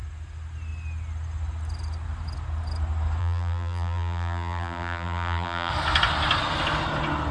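Low engine hum and rumble of a motor vehicle passing, its noise swelling about five and a half to six and a half seconds in.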